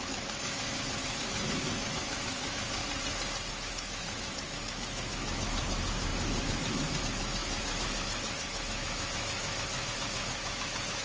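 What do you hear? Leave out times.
Pressure washer running and spraying through a mechanical swing nozzle: a steady hiss of water jet with a fast, even pulsing and a constant hum from the machine.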